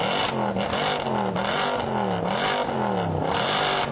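Mercedes-AMG car's exhaust as the engine is revved over and over in quick blips, the pitch rising and falling a little more than once a second.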